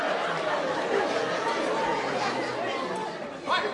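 Crowd hubbub: many people talking at once in a steady mass of overlapping voices, with one voice standing out briefly near the end.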